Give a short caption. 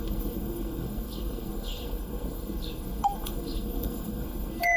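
Alarm keypad's buzzer: a short blip as the OFF button is pressed.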